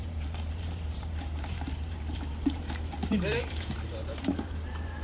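Outdoor ambience: a steady low hum with a short, high, rising chirp repeating about once a second. A brief voice-like call comes in the middle, and there are two sharp knocks.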